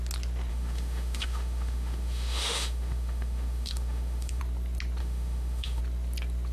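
A person chewing a crunchy Pepero biscuit stick close to the microphone, with small scattered crunches and mouth clicks and a short breathy rush about two and a half seconds in. A steady electrical hum runs underneath.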